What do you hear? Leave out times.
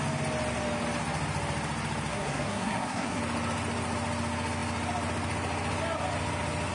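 Walk-behind power tiller's single-cylinder diesel engine running steadily as its rotary tines churn the soil.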